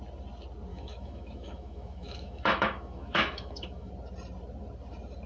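Metal spoon digging into a glass bowl of hard, crunchy white chunks: a few faint crackles, then two sharp clinks close together about two and a half seconds in and a third a moment later, with a couple of lighter clicks near the end.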